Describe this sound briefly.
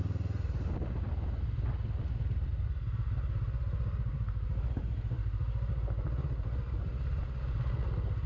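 Honda CB500X's 471 cc parallel-twin engine running steadily under load as the motorcycle climbs a dirt and gravel hill track.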